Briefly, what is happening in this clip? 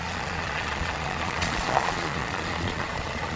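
Pickup truck driving on a wet gravel road, its tyres rolling and splashing through puddles, with the engine running underneath.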